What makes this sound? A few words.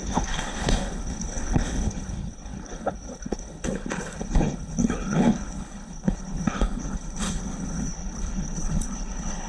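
cow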